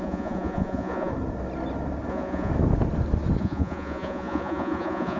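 1988 Johnson 28 hp outboard motor running steadily under way, pushing a 14 ft aluminum boat. A few thumps and knocks come through about three seconds in.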